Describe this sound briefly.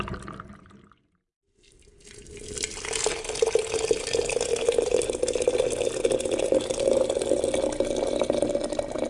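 Tea poured from a teapot into a cup.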